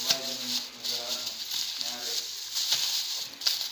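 Thin clear plastic bag crinkling and rustling as it is handled, with scattered crackles, under a voice talking quietly.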